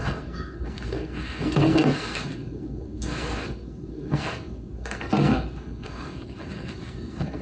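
Short, scattered handling noises on a workbench: a small plastic parts bag crinkling and a few light knocks as a chainsaw carburetor and tools are picked up, the loudest about four and a half seconds in.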